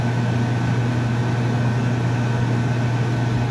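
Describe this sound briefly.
A steady low hum with a thin high tone over even hiss, unchanging throughout.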